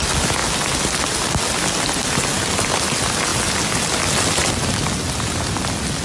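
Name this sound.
rain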